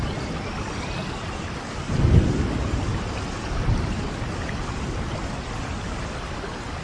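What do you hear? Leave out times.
Steady noisy ambience like rain.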